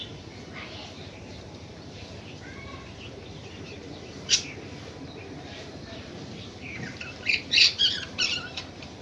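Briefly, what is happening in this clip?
Small pet parrots chirping and chattering in short bursts of rapid high notes, several times over.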